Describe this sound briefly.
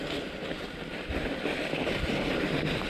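Mountain bike tyres rolling over a thick layer of dry fallen leaves: a steady crunching rustle with wind on the microphone.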